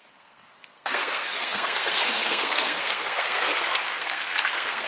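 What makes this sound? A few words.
water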